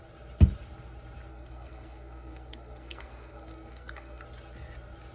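Low steady hum of an electric pottery wheel spinning, with one dull thump about half a second in and a few faint ticks and drips after it.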